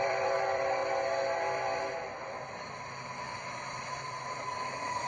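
Model diesel locomotive's sound system blowing a multi-note horn for about two seconds, then its running sound with a faint whine that slowly rises in pitch toward the end.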